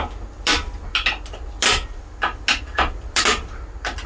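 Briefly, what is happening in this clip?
Steel hand tools working on the bolts of a Mazda Miata 1.6 engine bottom end during stripdown.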